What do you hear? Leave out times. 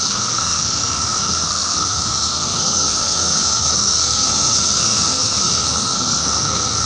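Loud, steady chorus of 17-year periodical cicadas: a continuous high buzzing drone with a steady lower hum beneath it.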